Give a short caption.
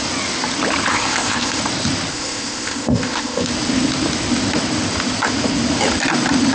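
Scattered light knocks and clicks of handling on a plastic kayak as a freshly caught channel catfish is held aboard, over a steady low hum.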